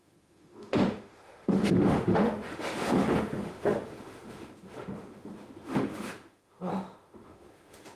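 Polyethylene Old Town Vapor kayak bumping and scraping on a wooden floor as the paddler shifts in it: a run of knocks with rubbing between them, loudest in the first half, then two more knocks later on.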